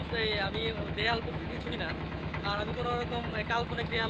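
A steady low drone from a small river boat's engine, with a man talking over it.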